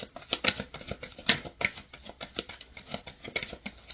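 A deck of tarot cards shuffled by hand, the cards slapping together in quick, irregular clicks several times a second, tailing off near the end.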